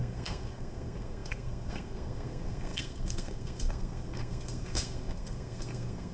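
Close-miked chewing of a mouthful of pizza: wet mouth sounds broken by scattered sharp, crunchy clicks.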